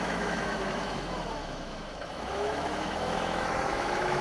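John Deere 2038R compact tractor's three-cylinder diesel engine running steadily as it pulls a chain harrow across tilled soil, easing off briefly about two seconds in before coming back up.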